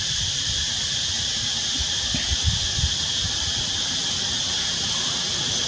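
Steady high-pitched insect chorus, an unbroken buzz with no change in rhythm, joined by a few soft low thumps near the middle.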